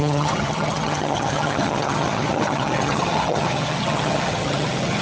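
A passing boat's engine gives a steady low hum, with water trickling. A few small clicks and splashes come in the first three and a half seconds.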